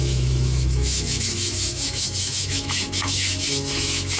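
Scrub brush scrubbing the concrete wall and floor of an empty fish pond in quick back-and-forth strokes, several a second.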